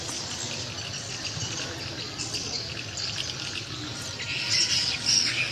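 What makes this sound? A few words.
birds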